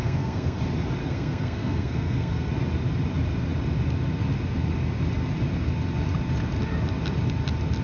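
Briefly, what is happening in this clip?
Steady cabin noise of a jet airliner on final approach, heard from inside the cabin: a constant low rumble of engines and rushing air, with a faint steady tone above it.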